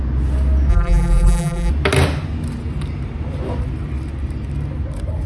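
A low steady rumble that swells for a second or two, with one sharp knock about two seconds in.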